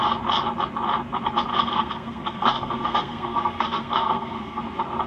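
Blizzard wind gusting in irregular, scratchy bursts, heard through a television speaker.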